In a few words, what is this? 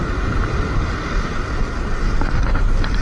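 clicks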